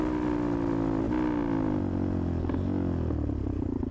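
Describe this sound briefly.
KTM Duke 390's single-cylinder engine with an aftermarket exhaust, heard from the saddle as it runs at low speed in low gear.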